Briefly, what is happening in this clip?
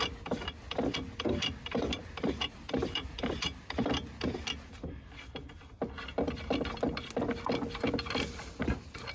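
Rapid, uneven metallic clicking and clinking from the steel parts of a hydraulic track pin press being fitted by hand: nuts run onto the threaded rods and the frame knocked against the track link.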